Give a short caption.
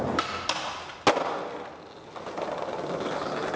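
Skateboard wheels rolling on concrete, broken by sharp clacks of pops and landings.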